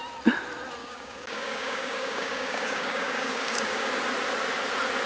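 Honeybee swarm buzzing steadily at close range, beginning about one and a half seconds in. The captured swarm is massed on the ground at the entrance of a wooden hive box and crawling into it.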